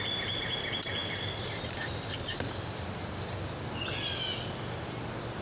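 Wild songbirds calling with held, whistled notes and short chirps, over a steady outdoor background. A sharp click cuts in a little before the middle, the loudest sound.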